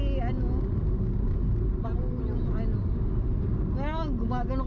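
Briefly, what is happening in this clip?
Steady low rumble of a car driving on a concrete road, heard from inside the cabin, with people talking over it throughout.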